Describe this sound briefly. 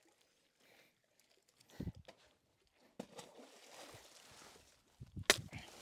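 Machete chopping a banana plant's trunk into short chunks: a series of sharp chops at irregular intervals, with quieter handling noise between them.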